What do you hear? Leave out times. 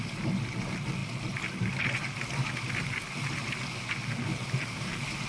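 Water rushing and gurgling along the hull of a J/24 sailboat moving at about 7 knots, with irregular low thumps throughout.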